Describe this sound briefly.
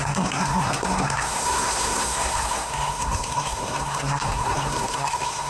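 Underwater sound of a scuba dive heard through the camera's housing: a steady, muffled water rush.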